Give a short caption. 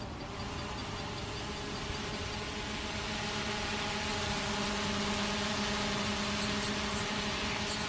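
DJI Mini 3 Pro drone's four motors and propellers spinning with a steady buzzing whine, lifting off from the ground into a low hover.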